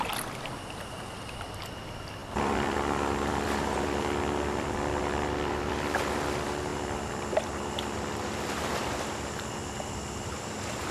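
Steady drone of a single-engine propeller floatplane in flight, growing louder about two and a half seconds in, with a sharp click near the start.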